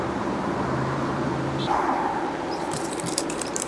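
Small plastic wire nuts being twisted onto thin camera wires: a run of short, sharp clicks and crackles from about three seconds in. Under it runs a steady low hum.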